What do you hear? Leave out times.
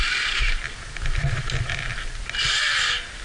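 Axial Yeti Score RC trophy truck running on snow: its electric drivetrain whirring and tyres churning through the snow in several spurts of throttle.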